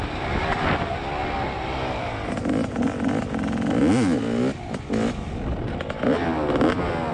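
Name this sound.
dirt bike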